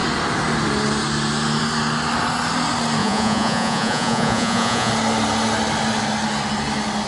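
Diesel pulling tractor's engine running at full throttle under load as it drags the brake sled down the track, its pitch holding steady, then easing off near the end.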